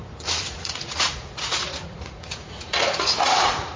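Kitchen clatter at a countertop: utensils and dishes clinking and scraping in a few short bursts, the loudest about three seconds in.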